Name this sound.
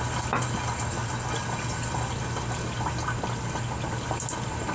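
deep frying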